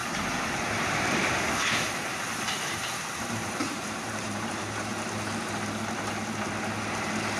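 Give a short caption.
Tipper truck's engine running while its hydraulic hoist tips the dump bed to unload gravel, a steady mechanical rumble and hiss.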